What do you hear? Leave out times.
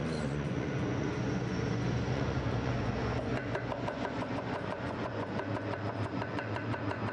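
Chef's knife chopping celery on a wooden cutting board.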